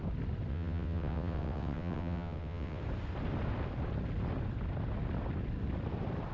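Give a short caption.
A small boat's outboard motor running at speed, mixed with wind buffeting the microphone and water rushing and splashing past the hull. The noise is steady and unbroken throughout.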